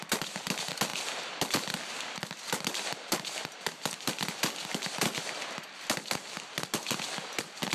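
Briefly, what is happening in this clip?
A firing line of AR-15-style semi-automatic rifles shooting from the sitting position, many shooters at once, so the loud shots come thick and overlapping at an uneven pace.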